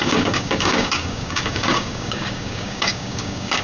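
Irregular light clicks and knocks of a computer case's slide-out metal motherboard tray and its parts being handled and shifted, the loudest in the first second, over a faint steady low hum.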